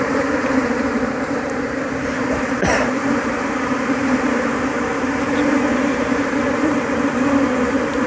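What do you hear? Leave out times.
A disturbed colony of Asian honey bees (Apis cerana) buzzing steadily, a low even drone with a steady pitch.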